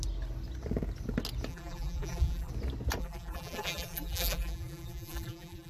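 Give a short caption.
A gloved hand working among parts in a car engine bay: irregular sharp clicks and light taps over a steady low rumble.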